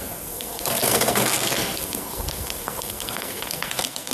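Cardboard carton being cut open with a knife: the blade rasps along the packing tape and cardboard, with crackling and rustling, and a few sharp clicks near the end.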